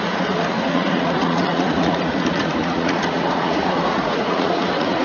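Wheels of a G-scale model train car rolling along garden-railway track: a steady rolling rumble with a few faint clicks.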